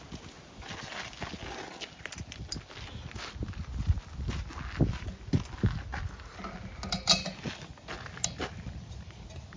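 Irregular knocks, clunks and clicks of a chequer-plate metal gas bottle box being opened and handled and a gas hose being fitted to an LPG bottle, busiest in the second half.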